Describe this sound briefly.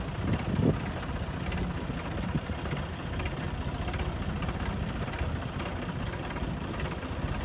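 Tractor diesel engines of a John Deere 5050D and a Sonalika running hard under full load as they pull against each other, a steady rumble throughout.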